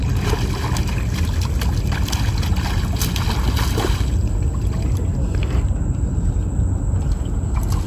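A hooked fish splashing and thrashing at the water's surface beside a wooden boat while it is reeled in, in short sharp splashes mostly in the first half. Under it runs a steady low rumble of wind and water.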